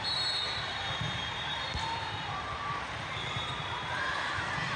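Indoor gym sound at a volleyball match: a single sharp ball hit about two seconds in over steady crowd chatter, with a few short high squeaks near the end.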